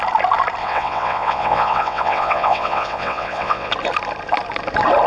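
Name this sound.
water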